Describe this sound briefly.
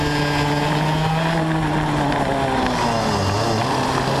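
Yamaha KT100 100cc two-stroke kart engine with a Y-pipe exhaust, heard onboard at racing speed.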